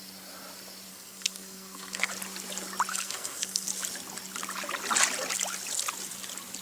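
Small splashes and drips of water around a kayak, scattered and irregular, beginning about one and a half seconds in, over a steady low hum.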